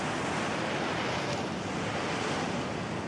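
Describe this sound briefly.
Steady wash of sea surf mixed with wind blowing across the microphone, swelling and easing in slow surges. A few short low thumps.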